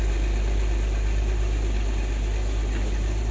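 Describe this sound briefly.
Swollen, muddy stream rushing over and around rocks, a steady low rumble with an even rushing hiss above it.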